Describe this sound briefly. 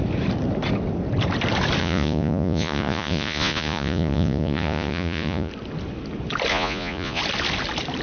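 Hooked redfish splashing and thrashing at the water's surface as it is reeled in.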